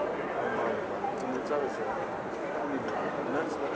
flohmarkt, café, gespräche, straßenverkehr, autos
18 April 2010, 13:45